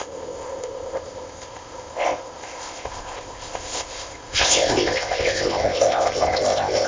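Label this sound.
urine stream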